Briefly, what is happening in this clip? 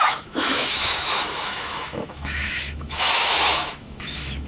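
A person blowing up a latex balloon by mouth: heavy breaths in and out.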